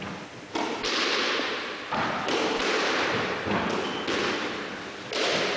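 Squash rally: the ball struck by rackets and slamming off the court walls in an irregular run of sharp hits, each followed by a ringing echo of the enclosed court.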